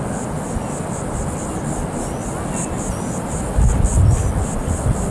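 Insects trilling high in an even, steady pulse, with a few low rumbles, the strongest about three and a half seconds in.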